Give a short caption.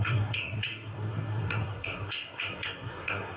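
Wooden rolling pin rolling out paratha dough on a counter.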